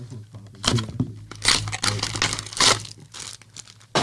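Trading card pack wrappers being handled and torn open: several short crinkling, tearing rustles of foil and cellophane.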